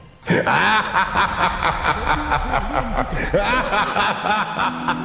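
Laughter in quick, evenly repeated bursts, about five a second, starting just under half a second in.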